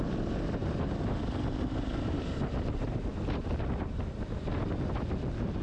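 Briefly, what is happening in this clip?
Motorcycle riding at a steady speed: wind rushing over the microphone, with the engine running steadily underneath.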